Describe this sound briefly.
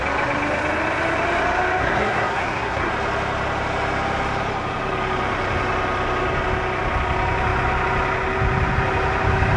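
Vehicle engine running as it drives, heard from inside the vehicle.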